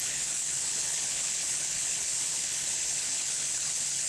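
Butter and oil sizzling steadily in a hot skillet.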